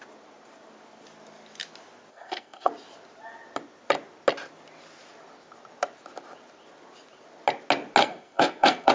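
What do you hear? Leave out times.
Light hammer strikes on a steel coil spring set on pliers' jaws, fitting the spring to the pliers.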